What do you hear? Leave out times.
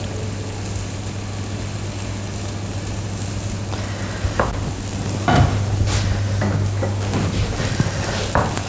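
Sauce and macaroni sizzling quietly in a frying pan, over a steady low hum.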